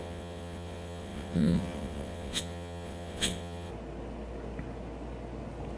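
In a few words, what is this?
human voice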